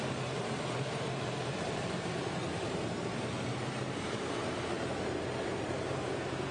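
Automatic car wash running over the car, heard from inside the cabin: a steady rush of water spray beating on the windows and body over a constant low machinery hum.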